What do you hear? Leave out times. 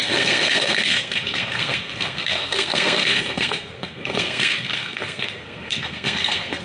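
Hard, dry white snack sticks clattering against each other and a steel plate as hands stir, scoop and drop them, in uneven rattling bursts.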